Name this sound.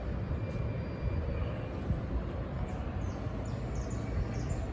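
bird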